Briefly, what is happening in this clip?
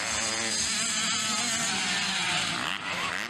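Youth motocross dirt bike engines revving hard and shifting as the bikes race past, the pitch rising and falling over and over.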